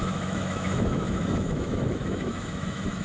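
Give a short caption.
Kubota DC-70 PLUS rice combine harvester's diesel engine running steadily under load, with the clatter and rush of its cutter and threshing drum working through the crop.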